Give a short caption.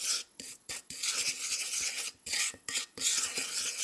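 Wooden spoon stirring and scraping a paste of ground spices and oil against the bottom of a small pan: a steady rasping with a few short breaks.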